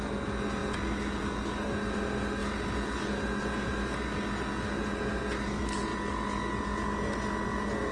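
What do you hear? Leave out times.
Small electric suction motor of an ABsuper rechargeable blackhead vacuum running with a steady hum, its pitch wavering slightly as the nozzle moves over the skin.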